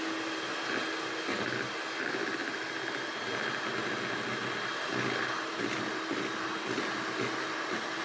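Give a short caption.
Kenwood electric hand mixer running steadily, its beaters whisking egg whites in a plastic bowl as they froth up toward a meringue.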